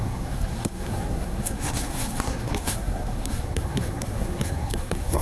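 Steady low hum of room tone with scattered faint clicks and light taps.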